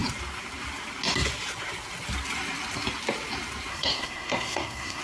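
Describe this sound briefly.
Hot syrup sizzling and bubbling on a freshly cooked künefe in its metal plate, a steady crackling hiss. Several sharp clicks from a metal utensil at the plate break through it.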